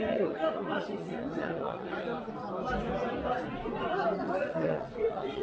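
Market crowd chatter: many voices talking at once among shoppers and stallholders, steady throughout, with no single voice standing out.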